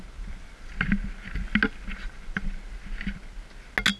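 Skis sliding and scraping over snow with scattered sharp clicks and knocks, the loudest a quick double knock near the end.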